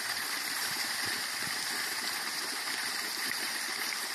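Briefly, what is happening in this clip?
Geothermal steam vent with steam and gas escaping in a steady rushing hiss, mixed with hot water bubbling and flowing.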